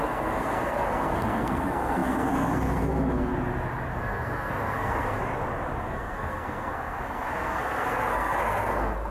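City street traffic: cars driving past, one engine swelling loudest as it passes close about three seconds in, and another vehicle passing near the end.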